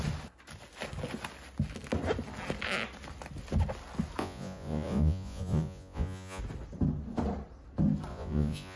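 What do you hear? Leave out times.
A cardboard parcel and its bubble wrap being handled and opened by hand: crinkling, tearing and cutting of the plastic wrap, with knocks and taps of the packaging against a table.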